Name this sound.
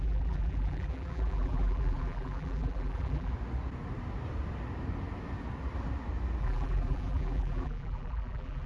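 vehicle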